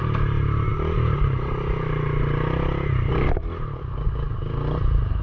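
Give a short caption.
Pit bike's small single-cylinder engine running under way, its pitch rising and falling again and again as the throttle is opened and closed. A few sharp knocks stand out over the engine.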